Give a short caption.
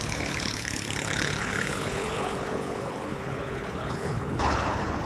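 Street traffic: cars driving past on a city road, a steady noise of engines and tyres.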